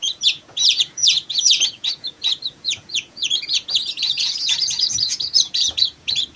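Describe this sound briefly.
A brood of newly hatched chicks peeping together: many short, high cheeps overlapping almost without pause.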